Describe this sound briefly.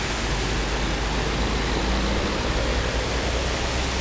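Steady noise of freeway traffic driving through standing floodwater: tyres in the water and spray, with a low rumble that swells and fades a few times.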